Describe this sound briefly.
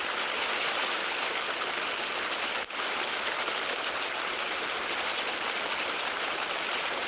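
Small waterfall trickling and spattering down a mossy rock face, a steady, even splashing hiss.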